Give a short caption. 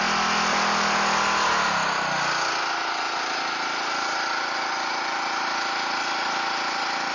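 Electric pressure washer running: a steady motor and pump hum under the hiss of the water jet striking concrete.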